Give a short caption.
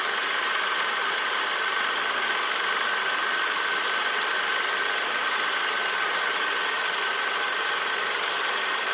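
Film projector running steadily, with a steady whine over its mechanism noise.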